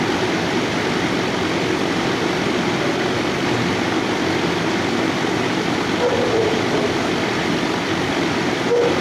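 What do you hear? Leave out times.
Steady rushing noise of the kennel's air handling.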